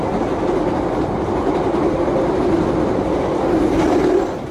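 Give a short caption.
A train running on rails: a steady rumble with scattered wheel clicks and rattles.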